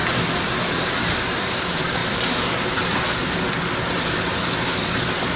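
Steady hum and hiss of an indoor pool hall, unchanging and with no distinct events.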